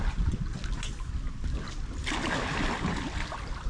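Wind buffeting the microphone, with small lake waves lapping at a stony shoreline. A stronger wash of water comes about two seconds in.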